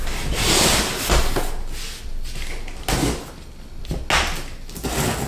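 A cardboard shipping box being cut open and handled: rustling and scraping of cardboard with a few sharp knocks, the loudest about four seconds in.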